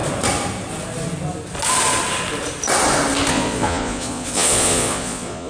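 Badminton rackets striking a shuttlecock three times in a rally, each hit a sharp crack with a short echo. The hits fall about a second apart, then a second and a half apart.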